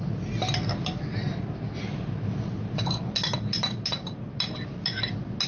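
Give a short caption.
A metal spoon clinking and scraping against a ceramic bowl as fish sauce is scooped out onto shredded green mango.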